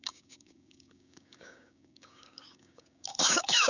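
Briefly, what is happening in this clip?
A man coughing.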